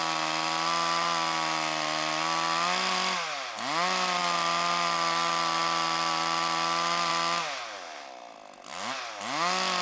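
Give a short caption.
Chainsaw running at full speed as it cuts through a branch, its pitch sagging and recovering with the load.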